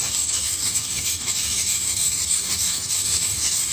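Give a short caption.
Steel blade of a Chinese cleaver scraped back and forth across a wet whetstone in quick, continuous sharpening strokes, a steady gritty rasp.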